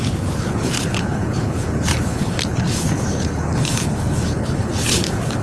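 Paper banknotes being counted through by hand: a series of faint, short, crisp rustles, irregularly spaced, over a low room hum.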